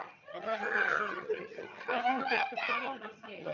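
Several people talking over one another, exclaiming and laughing, with no clear words; about half a second in, one voice gives a high call that rises and falls.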